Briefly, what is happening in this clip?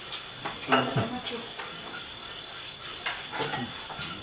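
Insects chirping steadily: a high, thin tone in a fast, even pulse, cricket-like.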